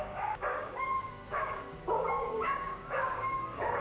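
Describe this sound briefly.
Many dogs barking and yapping over one another, a dense run of short barks with no let-up.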